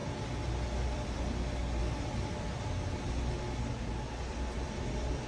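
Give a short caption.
Idling truck engine: a steady hum with a deep rumble underneath.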